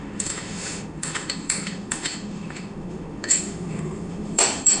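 A steel spoon scraping and tapping against a glass bowl and a steel mixer jar as grated coconut is spooned into the jar, with scattered light scrapes and clicks and two sharp clinks near the end.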